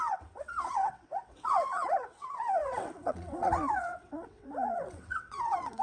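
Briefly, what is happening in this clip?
18-day-old Dalmatian puppies crying.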